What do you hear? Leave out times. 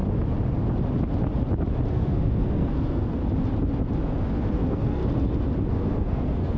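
Steady tyre and wind noise of a car driving at highway speed, an even rushing sound with a low hum and no distinct events.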